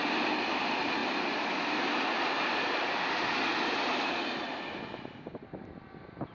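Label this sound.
freight train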